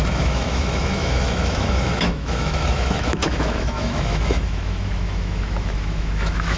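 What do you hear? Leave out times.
Off-road vehicle engine running steadily with a deep rumble.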